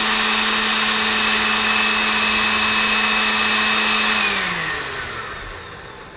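Countertop blender with a small blending cup running steadily as it purées a parsley, olive-oil and vinegar chimichurri sauce. About four seconds in it is switched off and the motor winds down, its pitch falling as it fades.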